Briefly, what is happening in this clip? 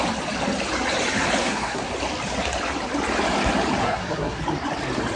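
Swollen, muddy canal water rushing and churning through a brick bridge opening in a steady flood current.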